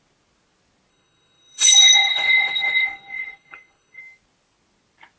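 A small bell struck about one and a half seconds in, its bright ring with a quick flutter of strikes dying away within about a second and a half.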